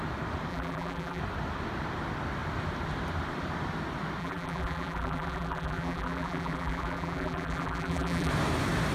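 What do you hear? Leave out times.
Steady outdoor rooftop ambience of road traffic and wind.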